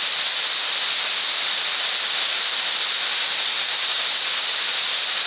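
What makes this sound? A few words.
stream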